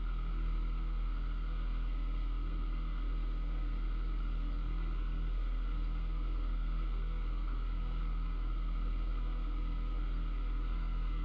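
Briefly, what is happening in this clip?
Narrowboat's engine running steadily at low cruising speed: a constant low hum with an even drone above it, unchanging throughout.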